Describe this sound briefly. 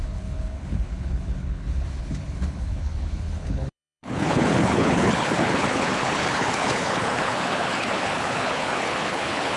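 Cars driving through deep flood water: a steady rush of water thrown up by the tyres over engine and road noise.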